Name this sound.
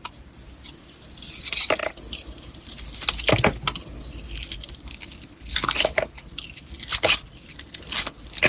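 slime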